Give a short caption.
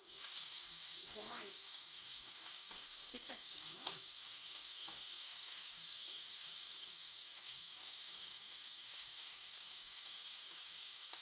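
Small dried fish sizzling steadily in hot oil in a frying pan.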